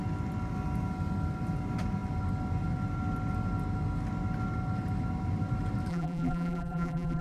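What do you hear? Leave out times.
Rolls-Royce RB211 turbofan engines of a Boeing 767-300ER during its takeoff roll, heard inside the cabin near the wing.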